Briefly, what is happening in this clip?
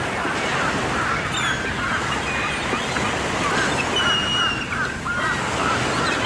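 Birds calling.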